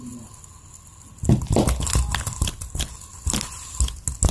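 Fingers flicking and handling a spinning fidget spinner. Quiet at first, then about a second and a half in a quick run of irregular clicks and scratchy rustles begins.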